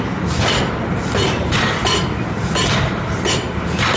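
Pneumatic forging hammer striking a red-hot flange forging in quick repeated blows, about two a second, each a sharp metallic clank over a continuous low rumble from the machine.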